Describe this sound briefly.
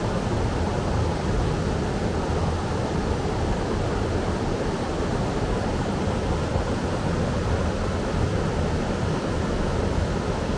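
Mountain stream rushing over a boulder cascade into a pool: a steady, unbroken whitewater rush.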